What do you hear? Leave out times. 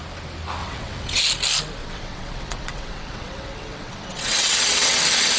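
Power wrench working on the steering rack mounting bolt of a Nissan Navara NP300 during a rack bushing replacement: two short blips.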